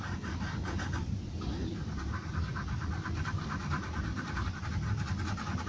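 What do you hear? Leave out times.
Pencil shading on paper.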